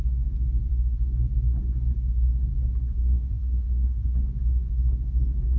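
Steady low rumble inside a moving gondola cabin as it rides up its cable.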